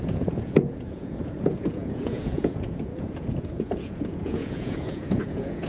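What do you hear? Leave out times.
Steady low rumble of a fishing boat under way, with wind on the microphone and scattered knocks and clicks on deck.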